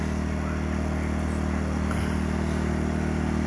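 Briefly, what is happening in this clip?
Steady low hum of the electric blower fan that keeps an inflatable arch inflated, running without change.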